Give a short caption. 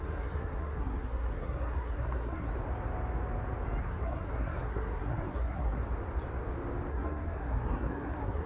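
Open-air ambience: a steady low rumble of wind on the microphone, with small birds chirping on and off throughout.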